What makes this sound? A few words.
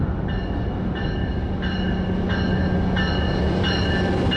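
train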